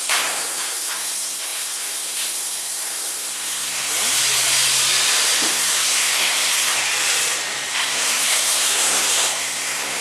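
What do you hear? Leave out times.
Compressed-air paint spray gun hissing in long bursts as paint is sprayed onto a masked bus body panel.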